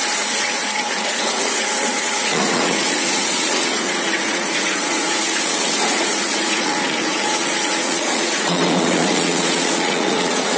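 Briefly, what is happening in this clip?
Seed magnetic separator running: a steady mechanical whir and hiss.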